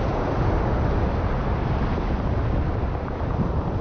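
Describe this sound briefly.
Sea surf washing onto a stony beach, with strong wind buffeting the microphone into a loud, steady rumbling rush.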